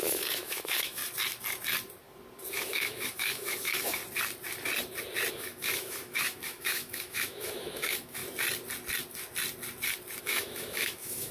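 Hand-twisted salt grinder grinding salt: a quick, steady run of rasping strokes with a brief pause about two seconds in.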